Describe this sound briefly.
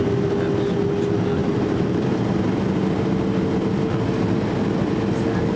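Cabin noise of a Boeing 737-300 in flight on approach: a steady rush of air and jet-engine drone.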